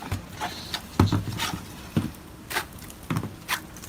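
Black plastic plant pots being picked up and handled, giving a series of light, irregular knocks and clicks.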